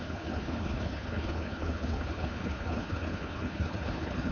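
Portable 12 V, 8 kW Chinese diesel air heater running at full output, its fan and burner making a continuous, even whir.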